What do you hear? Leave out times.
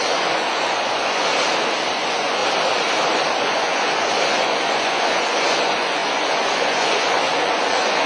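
Steady, even industrial background noise in a packaging plant.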